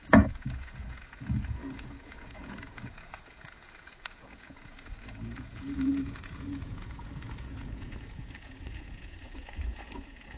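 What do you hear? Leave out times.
Underwater sound heard through a speargun-mounted camera.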